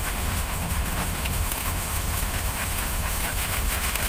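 Orchard sprinklers spraying, the water falling in a steady patter on leaves and grass, like light rain.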